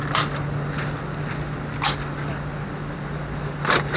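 A few brief crinkles and rustles of plastic trash bags being handled in a dumpster, with a small cluster of them near the end, over a steady low hum.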